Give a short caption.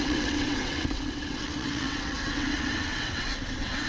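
Motocross bike's engine running hard on a dirt track, heard from the bike itself, its pitch rising and falling as the throttle is opened and closed through corners and jumps.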